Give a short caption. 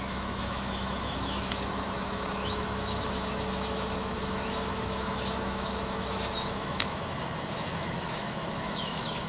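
Outdoor insect chorus: one steady, high-pitched trill from crickets or cicadas that holds without a break, with short falling chirps and a few faint clicks over it.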